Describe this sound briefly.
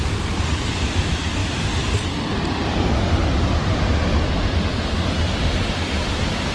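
Steady, loud rush of a waterfall's falling water.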